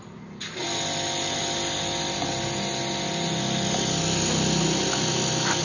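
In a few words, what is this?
hair dryer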